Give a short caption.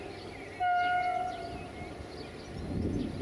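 GM class 64 diesel locomotive's air horn sounding three separate chord blasts.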